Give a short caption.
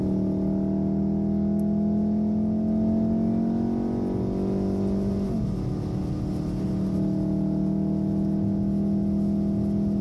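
VW Golf 7 R's turbocharged 2.0-litre four-cylinder engine, heard from inside the cabin, pulling under acceleration. Its pitch climbs steadily.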